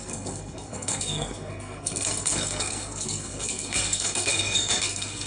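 Light metallic jingling and clinking in scattered small clicks, the loudest clink a little under two and a half seconds in.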